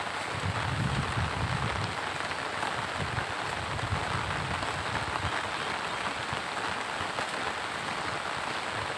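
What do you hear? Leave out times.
Steady monsoon rain falling, an even continuous hiss of rain on leaves, ground and water.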